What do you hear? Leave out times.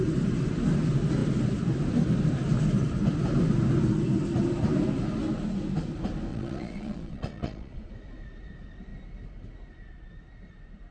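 A train passing over a railway level crossing.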